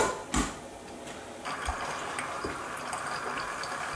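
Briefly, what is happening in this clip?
Two sharp knocks.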